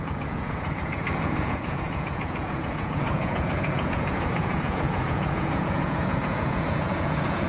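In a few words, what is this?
combine harvester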